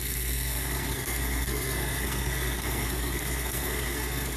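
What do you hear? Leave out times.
A brazing torch flame burning steadily with a low continuous rush while the copper refrigerant line at the expansion valve is brazed.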